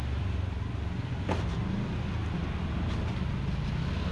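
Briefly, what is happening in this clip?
Side-by-side UTV engine running and revving up and down under load, its pitch rising and falling in uneven surges.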